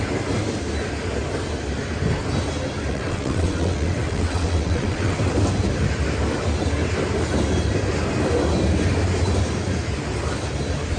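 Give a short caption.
Freight train of open-top hopper cars rolling past close by: steady rumble and clatter of steel wheels on the rails.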